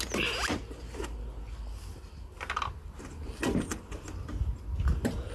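Hard plastic clicks and knocks as the pulled-out headlight assembly is handled and worked at its back, with the sharpest click about a second in, over a low rumble.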